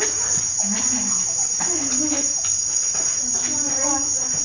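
Steady, high-pitched drone of insects shrilling without a break, with faint voices of people talking underneath.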